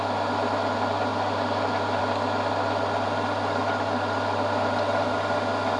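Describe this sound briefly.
Milling machine running, a loud steady motor hum that does not change.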